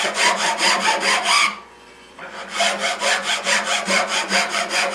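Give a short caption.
Round file rasping back and forth in the spiral groove of a wooden spindle held still on the lathe, in quick, even strokes.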